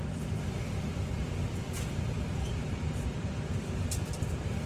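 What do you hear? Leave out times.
Excavator's diesel engine running steadily under work, a dense low drone.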